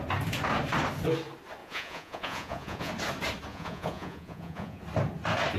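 PVC wall panel being handled and pressed into place against the wall: plastic rubbing and knocking, with two sharper knocks about half a second apart near the end.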